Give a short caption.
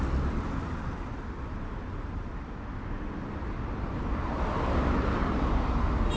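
Street traffic: cars passing one after another on the road alongside, each swelling and fading, over a constant low rumble.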